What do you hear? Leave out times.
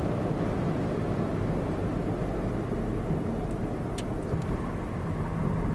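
Steady drone of a car driving at highway speed, heard from inside the cabin: tyre and engine noise.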